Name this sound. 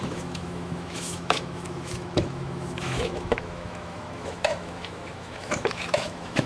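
handling noise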